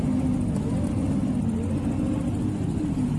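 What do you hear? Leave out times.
Several motorcycle engines idling together.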